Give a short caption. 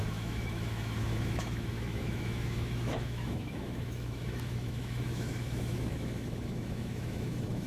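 Car engine running as it drives slowly up a dirt road, heard from inside the vehicle.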